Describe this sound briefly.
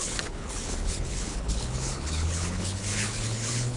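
Carbon fishing pole being slid out by hand, a run of rubbing and scraping strokes as the sections move.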